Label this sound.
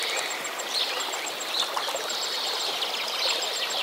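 frying food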